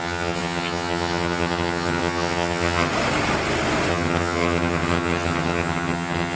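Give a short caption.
Farm tractor engines running at low speed, a steady mechanical drone.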